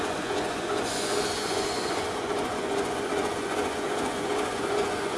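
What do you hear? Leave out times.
ČD class 749 diesel locomotive standing with its engine running steadily, giving a constant hum with a steady whine.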